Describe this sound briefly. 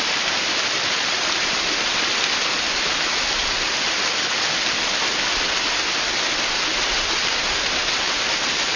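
Flowing water rushing steadily, an even, bright hiss that does not change.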